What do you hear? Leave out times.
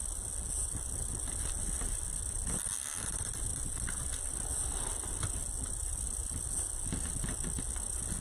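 Hands working a deco mesh wreath: faint handling and rustling of the mesh over a steady background hiss.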